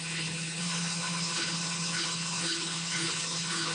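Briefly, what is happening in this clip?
Handheld rotary tool with a sanding drum whining steadily as it sands cast iron.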